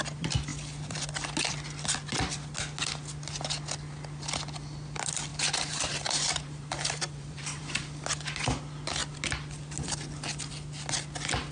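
1994 Topps baseball cards being flipped through by hand: irregular light snaps and rustles of card stock as each card is slid off the stack, with a quicker run of snaps about five and a half seconds in. A faint steady low hum runs underneath.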